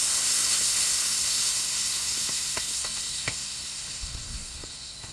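Air hissing out of a pressure chamber's vent as the chamber is slowly depressurised, the hiss fading steadily as the pressure falls back toward normal. A few faint ticks sound in the second half.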